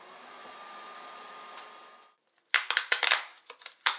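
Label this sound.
kitchen utensils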